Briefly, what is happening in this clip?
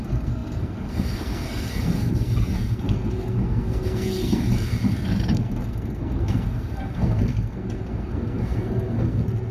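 A JR 103 series electric train's MT55A traction motors whining over a steady rumble of wheels on track.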